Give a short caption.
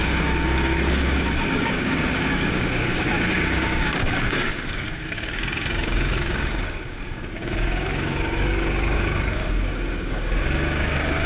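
Go-kart engine heard from on board, its pitch rising and falling again and again as it revs up and drops off through the corners.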